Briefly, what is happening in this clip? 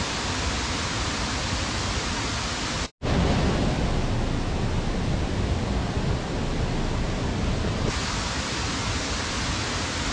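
Steady rushing outdoor background noise, even and unbroken.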